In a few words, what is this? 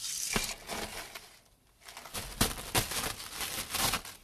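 paper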